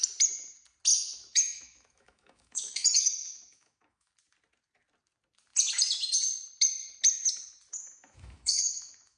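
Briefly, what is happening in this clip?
Pet lovebirds chirping.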